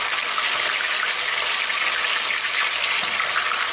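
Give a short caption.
Whole marinated chicken deep-frying in a wok of hot oil, sizzling and crackling steadily.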